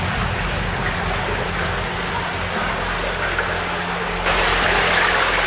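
Shallow stream water running along the floor of a stone-arched tunnel: a steady rushing hiss that suddenly gets louder about four seconds in.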